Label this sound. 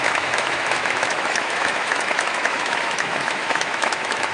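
audience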